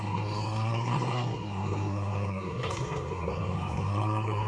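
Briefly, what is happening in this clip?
JCB backhoe loader's diesel engine running under heavy load as the machine climbs a steep dirt slope.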